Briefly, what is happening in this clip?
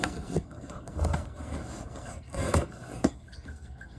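A blade slitting the packing tape on a cardboard mailing box, with irregular scrapes, clicks and rustles as hands work the lid.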